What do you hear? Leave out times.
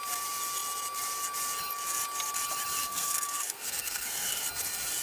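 Bowl gouge cutting the inside of a spinning segmented wooden bowl on a wood lathe.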